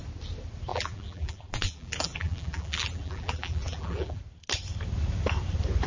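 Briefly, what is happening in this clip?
Small campfire of thin dry sticks crackling: irregular sharp pops and snaps.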